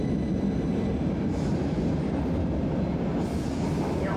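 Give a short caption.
Metro train running along the platform.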